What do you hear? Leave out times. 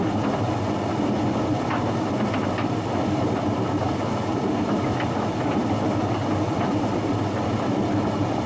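Hoover VisionHD VHC 681B condenser tumble dryer running on its bone dry sensor cycle: a steady whir of the motor and fan with the drum tumbling laundry, and a few light clicks.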